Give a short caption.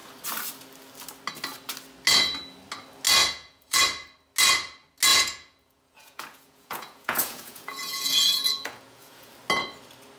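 Ringing metal-on-metal blows driving a rear wheel bearing down onto a Nissan Titan axle shaft, with scraping and rattling of steel between strikes.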